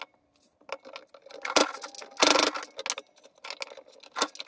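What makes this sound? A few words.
power tool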